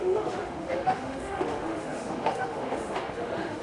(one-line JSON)
{"title": "berlin, skalitzer straße: 1st may soundwalk (5) - the city, the country & me: 1st may soundwalk (5)", "date": "2011-05-01 23:45:00", "description": "1st may soundwalk with udo noll\nthe city, the country & me: may 1, 2011", "latitude": "52.50", "longitude": "13.42", "altitude": "38", "timezone": "Europe/Berlin"}